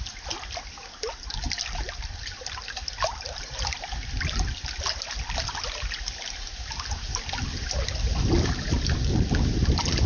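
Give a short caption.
River water trickling, with many scattered small clicks and splashes.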